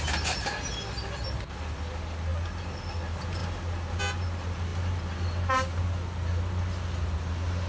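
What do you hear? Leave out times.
Heavy diesel engines of a bulldozer and dump trucks running steadily at a low hum.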